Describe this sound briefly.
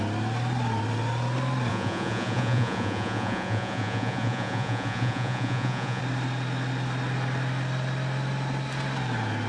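Large touring motorcycle's engine idling steadily.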